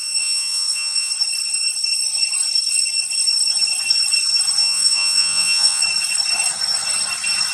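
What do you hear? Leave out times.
Steady high-pitched insect drone, a continuous ringing buzz, over faint rustling.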